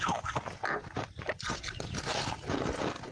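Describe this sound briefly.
Crunching and chewing of freezer frost in the mouth, close to a clip-on microphone: a dense, fast, irregular run of crisp crunches that keeps going throughout.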